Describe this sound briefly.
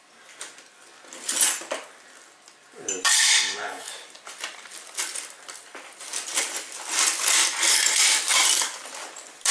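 Irregular clinking, scraping and rustling from a framed painting being handled and taken apart, with a few sharper knocks among the crinkly scrapes.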